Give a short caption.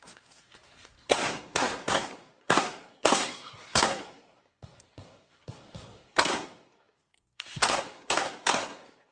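Pistol fired in a USPSA Limited-division stage.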